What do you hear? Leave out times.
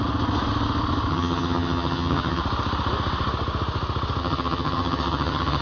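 Yamaha TT-R230 dirt bike's single-cylinder four-stroke engine with an aftermarket Big Gun exhaust, running at low, steady revs as the bike rolls slowly on a trail.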